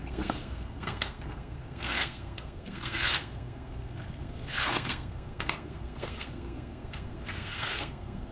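Freshly sharpened kitchen knife slicing through a sheet of paper in a series of short swishes, about one every second or so, as the edge is tested for sharpness.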